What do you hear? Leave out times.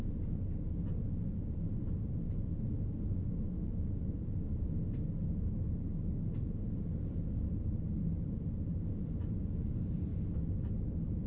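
Rhaetian Railway ABe 8/12 electric railcar rolling slowly, a steady low rumble.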